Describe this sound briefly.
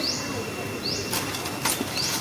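Outdoor wildlife ambience.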